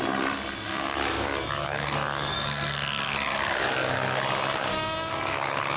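Gaui X7 electric RC 3D helicopter in flight: rotor blades chopping and motor whining under a steady low hum. Near the middle, a whine climbs and then falls away as the helicopter makes a fast, low pass.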